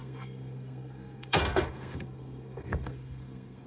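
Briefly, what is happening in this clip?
A metal spatula and frying pan clinking and scraping as a cooked quesadilla is plated.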